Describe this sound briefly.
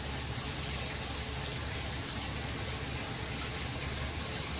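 Steady, even hiss with a faint low hum underneath.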